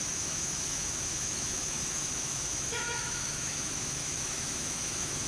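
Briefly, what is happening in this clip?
Insects droning, a steady high-pitched note.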